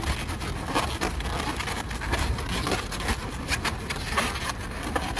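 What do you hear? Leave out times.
Long latex modelling balloons squeaking and rubbing as they are twisted by hand, in many short sharp squeaks and clicks, over a steady low rumble.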